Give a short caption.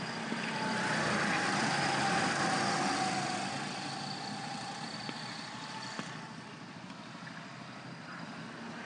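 Go-kart engines running on the track, their pitch rising and falling with the throttle.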